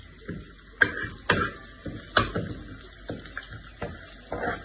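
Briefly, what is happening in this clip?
A metal spoon stirring curry leaves and cumin seeds frying in ghee in a nonstick pan, for a tadka.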